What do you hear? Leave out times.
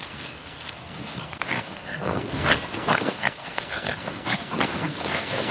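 French bulldogs making repeated short noises as they pull on their leashes through dry grass.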